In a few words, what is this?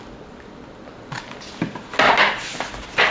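book pages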